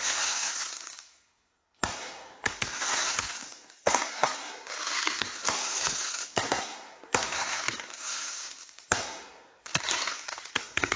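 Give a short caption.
Consumer fireworks launching in quick succession, a rapid run of sharp launch thumps and aerial bangs with crackle.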